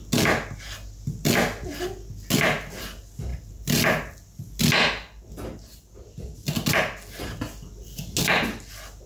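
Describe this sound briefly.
Kitchen knife slicing a red onion on a wooden cutting board.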